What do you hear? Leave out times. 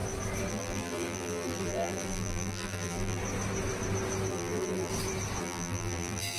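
A steady, high-pitched pulsing trill like a cricket's over a steady low hum.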